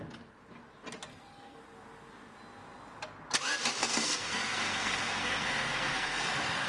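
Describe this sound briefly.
A few clicks and knocks.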